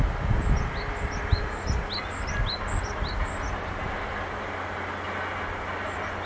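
Outdoor ambience of small birds giving a run of short, quick chirps over a steady low hum, with low rumbling thumps in the first two seconds.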